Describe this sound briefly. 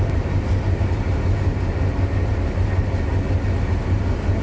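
Harbour tug's diesel engines running steadily under way: a loud, unbroken low drone with a steady hum, mixed with the churn of its wake.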